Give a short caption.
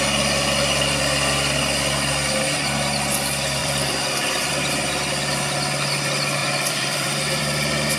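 Tractor engine running at a steady pace while plowing a flooded paddy field, a low, even hum.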